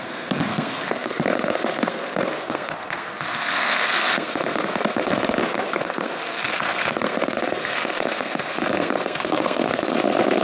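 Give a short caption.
Aerial fireworks display.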